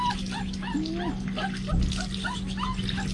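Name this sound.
puppy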